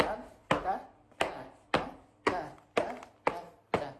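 Heavy leather boots stamping on a hard floor in an even rhythm as a Chuvash folk-dance step is danced: about eight sharp stamps, roughly two a second, the last one lighter near the end.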